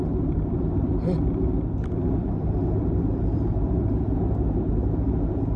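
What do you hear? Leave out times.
Car engine and road rumble heard inside the cabin while driving.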